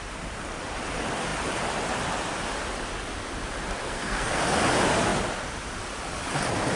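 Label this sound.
ocean waves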